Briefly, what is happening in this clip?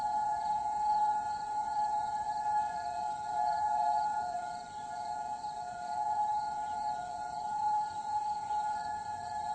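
Several distant Federal Signal tornado warning sirens sounding together in a steady alert tone, their loudness swelling and fading over and over.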